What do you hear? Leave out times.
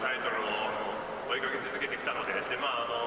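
A man's voice talking over a stadium public-address system, echoing, with a steady crowd murmur underneath.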